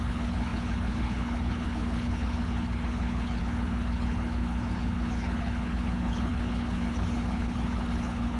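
KiHa E130 diesel railcar idling at a standstill: a steady low engine hum with a constant drone.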